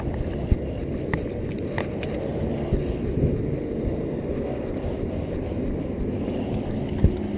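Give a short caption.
Mountain bike ride heard on an action-camera microphone: steady wind and rolling rumble.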